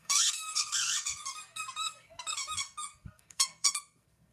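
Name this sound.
squeaky toy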